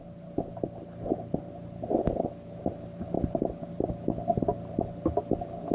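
Irregular knocks and clicks, a few a second, getting louder toward the end, over a steady hum.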